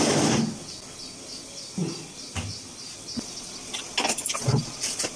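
A brief loud rustling whoosh at the start, then a few light clicks and knocks of kitchen things being handled while milk is readied for a pot of tea on a gas stove.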